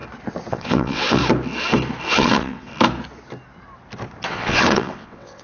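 Metabo cordless drill driver driving wood screws through a garage door rim lock's case in several short bursts, its motor whirring up and down with each trigger pull as the screws go home.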